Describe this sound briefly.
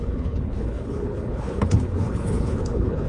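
Steady low rumble of a car idling, heard from inside its cabin.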